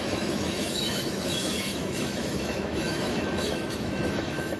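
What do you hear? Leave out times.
Union Pacific freight train's diesel locomotives rumbling past and sounding a multi-tone air horn in two long blasts.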